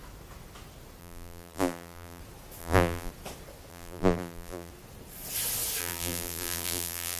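Kitchen cabinets being opened and shut: three knocks a second or so apart, with lighter clicks between them. A little over halfway through, a tap starts running with a steady hiss.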